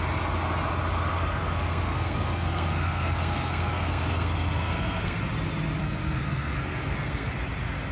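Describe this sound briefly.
Steady low engine drone of motor vehicles.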